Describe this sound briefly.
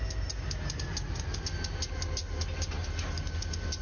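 CSX diesel locomotive passing slowly at close range, its engine giving a steady low rumble.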